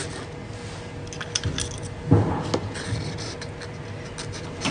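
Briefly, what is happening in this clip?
A fine brush scratching and dragging ink across textured watercolour paper in many short, light strokes. There are a few louder knocks.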